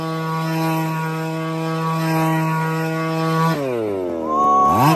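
Petrol RC truck's 25cc two-stroke engine running at steady high revs, then its pitch falls sharply about three and a half seconds in and swoops briefly back up near the end.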